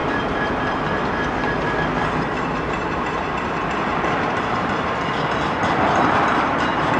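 Cacerolazo: many people banging pots and pans from apartment buildings all around, merging into a dense, continuous metallic clatter. A steady high tone stops about one and a half seconds in, and the clatter swells somewhat louder about five and a half seconds in.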